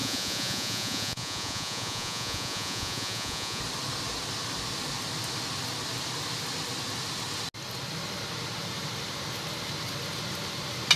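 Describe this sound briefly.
A steady hiss.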